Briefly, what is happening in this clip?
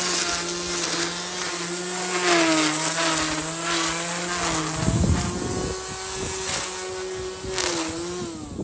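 Electric string trimmer running with a steady whine, its pitch dipping briefly several times as the line bites into grass and weeds.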